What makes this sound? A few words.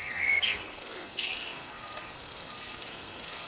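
insect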